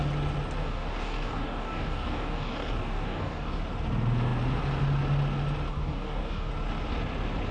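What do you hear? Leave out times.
Heavy rotator tow truck's diesel engine running steadily while winching a pickup up an embankment.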